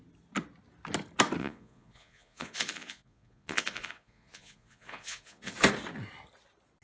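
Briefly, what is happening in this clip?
Scattered sharp clicks, snaps and knocks as an EGO cordless self-propelled lawn mower is handled and set up.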